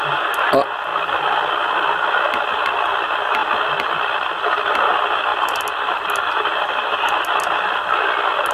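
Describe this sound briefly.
CB transceiver receiving the 27 MHz band through its speaker: steady static and interference with faint, unintelligible voices of stations in it, while the dial is tuned across the band. The noise reducer does not clear the interference.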